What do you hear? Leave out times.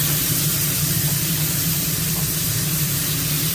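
Burger patties sizzling on a hot flat-top griddle, a steady hiss over a low hum of kitchen machinery.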